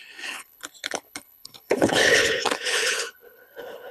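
Hands handling small items on a table: clear plastic packaging rustling and small objects clicking and knocking. The rustle is loudest from about two seconds in, with one sharp click in it.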